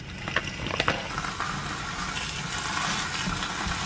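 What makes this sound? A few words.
frying food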